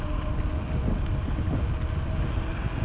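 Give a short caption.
Wind buffeting the microphone over the rumble and rattle of a 29er Haibike hardtail mountain bike rolling fast over rough, jolting ground.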